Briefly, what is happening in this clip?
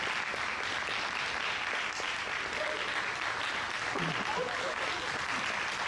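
Concert audience applauding.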